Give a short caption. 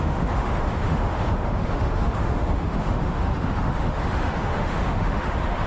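Car driving at highway speed: steady road and tyre noise.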